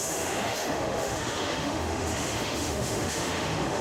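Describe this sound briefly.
Empty intermodal flatcars of a freight train rolling past at speed: a steady wheel-on-rail roar with a regular clatter over rail joints and a thin wheel squeal.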